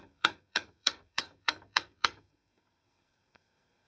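Steel hammer striking enamelled copper jump rings on a hard surface to flatten them: about eight sharp, even strikes, roughly three a second, stopping a little over two seconds in.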